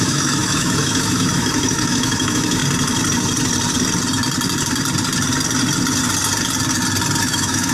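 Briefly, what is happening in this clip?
Kitchen sink garbage disposal running steadily while grinding up a rotten lime, with tap water pouring into the drain.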